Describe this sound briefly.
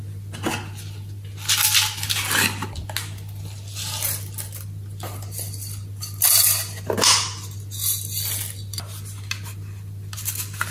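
Glitter and sequins shaken out of small plastic cases into a glass dish, and the cases handled.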